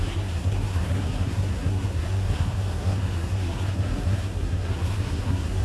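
Water splashing and dripping as a lobster hoop net is hauled up by its line over the side of a boat, over a steady low hum.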